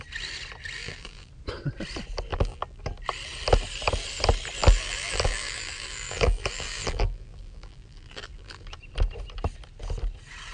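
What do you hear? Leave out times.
Losi Micro 1:24 rock crawler's small electric motor and geartrain whining in spurts as it crawls over rocks.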